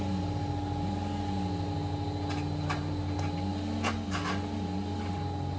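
Engines of a compact track loader and a wood chipper running steadily, a low drone with a hum whose pitch wavers up and down. A few sharp clacks come about halfway through.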